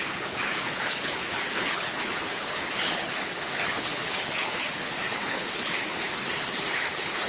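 Heavy hail pelting paving: a dense, steady clatter of countless small impacts, with scattered sharper hits standing out.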